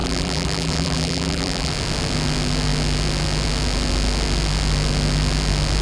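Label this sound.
mains hum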